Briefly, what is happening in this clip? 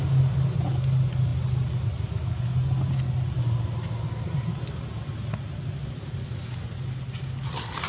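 A motor vehicle's engine running nearby.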